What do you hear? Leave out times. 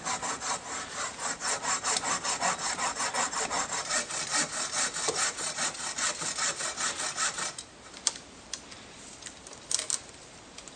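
One axe strike into a tree trunk.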